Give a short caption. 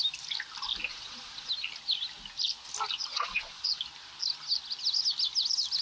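Canoe paddle strokes.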